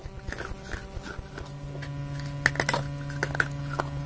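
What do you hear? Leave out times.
Pieces of baked clay pot being bitten and crunched right at a clip-on microphone: a steady run of sharp, irregular crackles and snaps.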